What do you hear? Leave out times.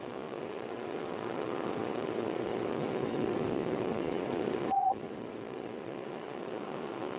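Steady road and engine noise inside a car cabin at highway speed.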